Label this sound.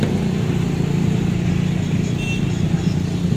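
street traffic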